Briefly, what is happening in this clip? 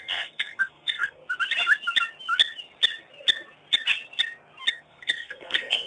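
A pack of African wild dogs twittering.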